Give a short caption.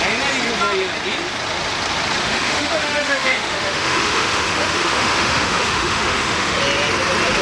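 Fire engines running with a steady engine noise, changing abruptly several times, with short bits of distant voices.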